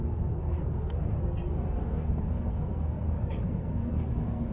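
Steady low background rumble with a faint even hum and a few faint high ticks.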